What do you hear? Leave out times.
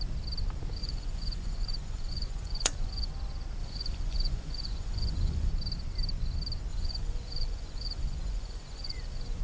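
Mathews VXR compound bow held at full draw.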